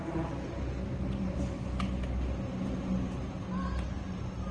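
Outdoor court ambience: a steady low rumble with faint distant voices of players, and one sharp smack about one and a half seconds in, a volleyball being struck during the rally.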